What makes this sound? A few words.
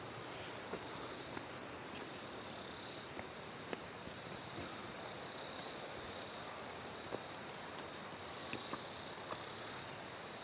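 insects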